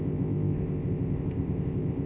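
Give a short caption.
Steady, loud roar of an airliner's engines and rushing air, heard from inside the cabin during the final approach to landing.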